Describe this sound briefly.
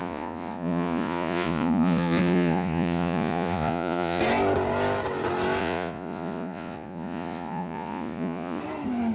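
Car engines revving hard, their pitch repeatedly rising and falling, with tires squealing as cars slide and spin in a pit.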